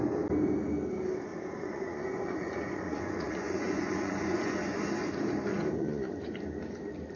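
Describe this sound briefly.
Film soundtrack played through a TV.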